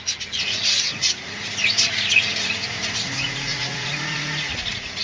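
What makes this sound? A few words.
budgerigar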